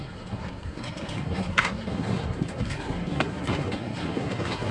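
Clicks and knocks of a laminating machine's blue sheet-metal casing and parts being handled, over a steady low rumble.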